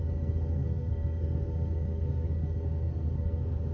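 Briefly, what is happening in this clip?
Rolls-Royce BR715 turbofan of a Boeing 717-200 at climb thrust, heard from inside the cabin right beside the rear-mounted engine. A loud, steady low rumble with several steady whining tones above it.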